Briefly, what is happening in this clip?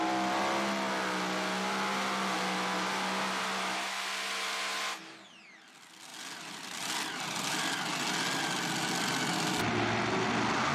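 Multi-engine, supercharged super modified pulling tractors running at full throttle under load.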